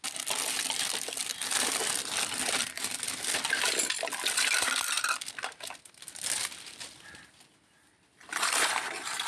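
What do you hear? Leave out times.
Clear plastic wrapping crinkling and crackling as it is handled and pulled open, with small plastic toy dishes and pots clicking and knocking together.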